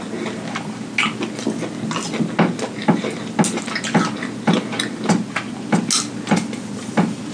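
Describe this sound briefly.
Boiled crawfish being cracked and peeled by hand close to the microphone: a string of irregular small wet cracks and clicks from the shell.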